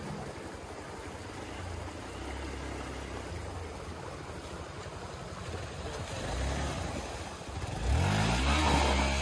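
Hero XPulse 200 4V's single-cylinder four-valve engine running at low revs as it crosses a rocky stream bed. About seven and a half seconds in it revs up and passes close, the loudest part, with water splashing around the wheels.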